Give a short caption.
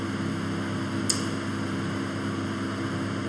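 Steady electrical hum and hiss from the recording setup, with about five faint, sharp mouse clicks.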